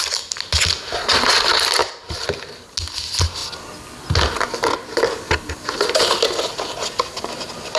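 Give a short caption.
Foil trading-card packs crinkling as they are handled, lifted from the box and stacked on a table, with small taps in between and short pauses.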